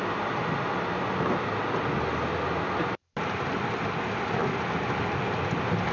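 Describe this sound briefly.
Steady road noise inside a moving car on a wet road: tyres hissing on the wet pavement over the engine and road rumble.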